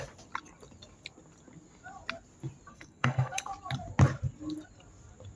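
A person chewing a mouthful of mocotó (cow's foot stew), with soft mouth sounds and scattered light clicks of a fork against the bowl, busiest about halfway through.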